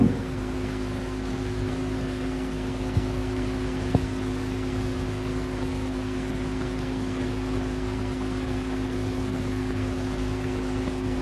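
Steady low hum of two held tones over faint hiss, the background noise of an old film soundtrack, with a couple of faint clicks about two and a half and three and a half seconds in.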